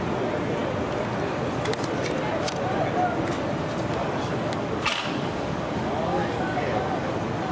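Crowd murmur: indistinct voices of people talking over a steady hum of street noise, with one sharp click about four and a half seconds in.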